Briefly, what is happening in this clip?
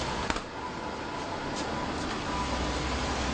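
Steady low hum and rushing noise of running kitchen machinery.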